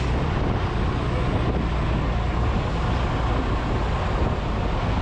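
Heavy tow truck's diesel engine running steadily at low speed, a constant low engine sound with no distinct events.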